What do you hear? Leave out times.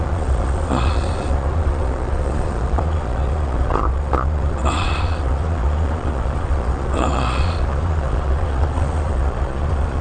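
Steady low drone of a large engine running continuously.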